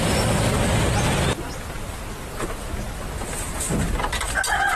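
A chicken clucking briefly near the end, with a few light clicks around it. Before that, steady faint outdoor background noise runs for the first second and a half, then cuts off.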